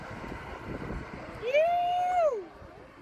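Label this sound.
person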